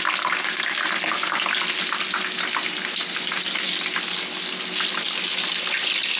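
Egg-washed cassava balls frying in hot oil in a nonstick pan: a steady sizzle dense with small pops and crackles, with a metal spoon moving the balls around the pan.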